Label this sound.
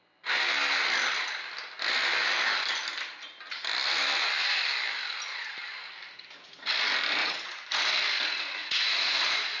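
power tool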